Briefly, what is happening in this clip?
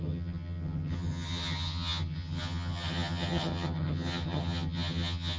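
Strong wind buffeting the microphone on a small boat on choppy sea, a loud steady rumble.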